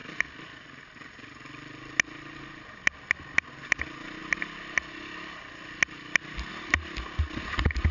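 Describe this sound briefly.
Dirt bike engine running and rising and falling in pitch as it rides a rough dirt trail. Frequent sharp knocks and clatter over the bumps are the loudest sounds.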